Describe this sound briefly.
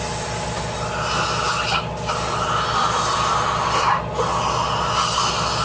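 Dentist's suction and drill sounds: a steady high-pitched hiss.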